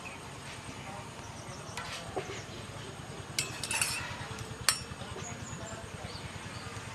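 Steel spoon clinking against a small stainless steel bowl as kewra water is spooned out of it, a few sharp clinks, the loudest about four and a half seconds in.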